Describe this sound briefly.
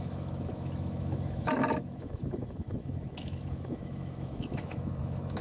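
Fishing boat's engine running with a steady low hum.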